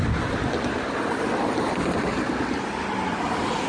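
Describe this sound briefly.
Road traffic: cars driving past on a multi-lane street, with a few brief knocks.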